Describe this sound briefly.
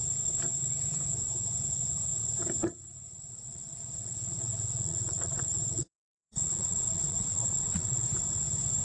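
Insects buzzing in one steady high tone over a low rumble.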